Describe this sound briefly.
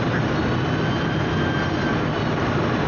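Steady cabin noise inside a Boeing 747-400 airliner on approach: its engines and the airflow over the fuselage run at a constant level.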